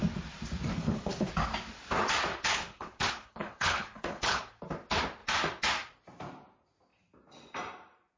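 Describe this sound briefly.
Knocks and clatter from work on steel bar clamps holding a wooden chair frame.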